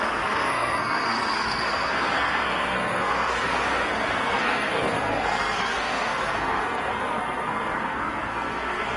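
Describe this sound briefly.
Steady road traffic.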